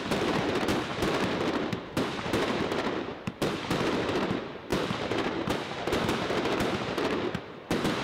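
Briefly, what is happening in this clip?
Fireworks battery firing shot after shot in quick succession: a dense, very loud, unbroken string of bangs and crackling bursts.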